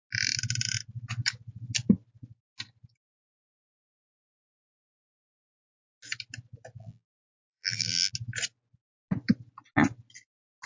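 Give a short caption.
Paper being handled and slid over a craft mat.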